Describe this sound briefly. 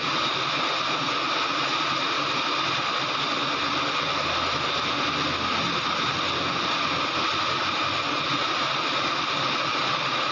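Loud, steady machinery drone with a constant whine in it and no break or change.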